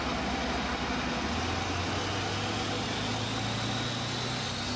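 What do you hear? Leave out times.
2003 International DT466E inline-six turbo diesel running on a test stand, idling.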